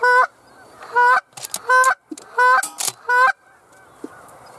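Geese honking: a run of about six loud, short honks, each breaking upward in pitch at the end, over the first three and a half seconds, then they stop.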